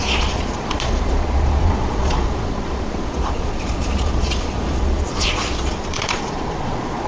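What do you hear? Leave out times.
Glossy comic-book pages being turned and handled by hand: several short paper rustles and flicks.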